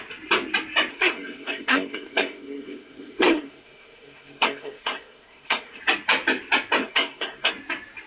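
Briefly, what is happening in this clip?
A kitten's paws tapping and clicking on a clear plastic sheet.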